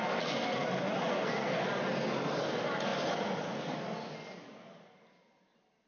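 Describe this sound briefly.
Indistinct murmur of many people talking at once.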